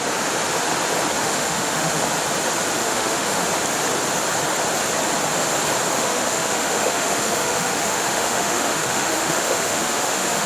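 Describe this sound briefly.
Steady rush of a mountain stream running over rocks.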